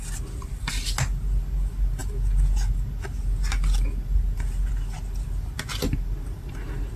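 AFL Team Coach trading cards being flipped through by hand, each card slid off the front of the stack with a soft flick or rustle roughly every second, the sharpest about half a second in and near the end. A faint low hum runs underneath.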